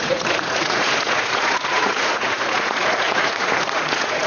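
An audience applauding: many hands clapping together, breaking out all at once and keeping up steadily.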